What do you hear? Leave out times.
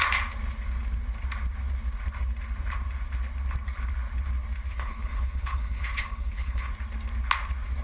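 Four-wheel-drive vehicle driving down a rough dirt track: a steady low rumble of engine and tyres, with scattered knocks and rattles over bumps.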